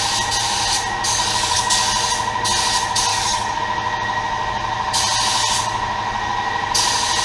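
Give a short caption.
Gravity-feed spray gun spraying paint in passes.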